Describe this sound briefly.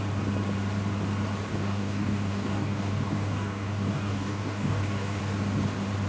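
Engine of a traditional abra boat running at a steady, even drone while under way.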